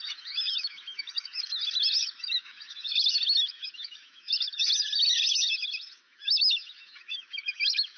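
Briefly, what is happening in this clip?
A flock of fulvous whistling ducks calling, with many short, squeaky whistled calls overlapping almost without a break.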